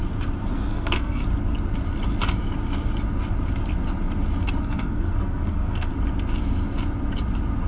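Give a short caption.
Steady low hum of a car running, heard inside the cabin, with chewing and scattered small clicks and rustles as a burger is eaten and a paper napkin wiped across the mouth.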